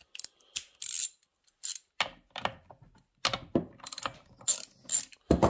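Socket ratchet clicking in short irregular runs as the bar nuts on a Stihl 461 chainsaw's side cover are loosened, with metal clicks and a heavier clunk near the end.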